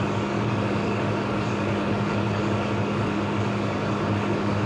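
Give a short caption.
Truck's diesel engine running steadily with the throttle held slightly open to build air-brake pressure.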